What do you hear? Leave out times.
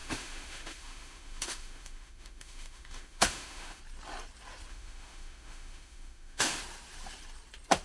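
A series of about eight sharp knocks and clicks at uneven intervals.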